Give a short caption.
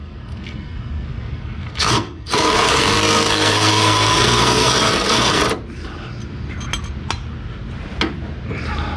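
A power tool running in two steady bursts.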